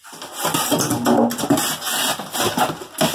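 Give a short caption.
Cardboard being handled and fitted into a box: irregular rustling and scraping of cardboard sheets, with scattered light knocks and a few louder bursts of handling.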